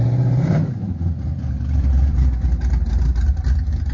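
Lifted Jeep CJ's engine and exhaust rumbling loudly as it drives slowly past. There is a short rev about half a second in, then a deeper, lower rumble as it pulls away.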